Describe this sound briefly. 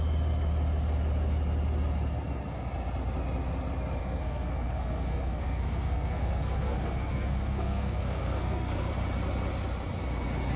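Heavy engine running steadily with a low drone.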